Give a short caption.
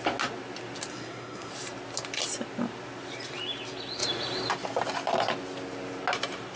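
Small irregular clicks, taps and paper rustling from die-cut paper pieces being poked out of a thin metal cutting die with a pick tool and from the die-cutting plates being handled.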